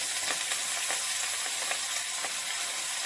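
Beef brisket searing in hot rapeseed oil in a pot, sizzling steadily with small crackles.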